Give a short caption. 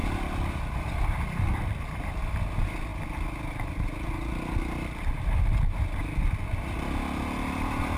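Dirt bike engine under way, revving up and down as the throttle is worked, heard from a camera mounted on the bike, with occasional sharp knocks.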